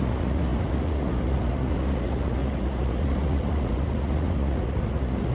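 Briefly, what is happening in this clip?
Steady wind rush on the microphone of a camera riding on a moving motorbike, over the low rumble of the bike and its tyres on the road.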